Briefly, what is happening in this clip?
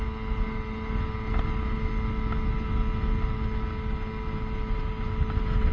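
Personal watercraft engine running at a steady cruising speed: an even hum with a held tone over a low rumble of wind and water.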